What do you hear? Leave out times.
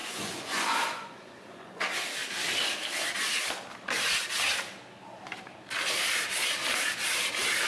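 Sandpaper rubbed by hand around the inside of a VW Variant's brake drum, in runs of quick back-and-forth strokes with short pauses, to clean the drum surface so the seized brake will free up.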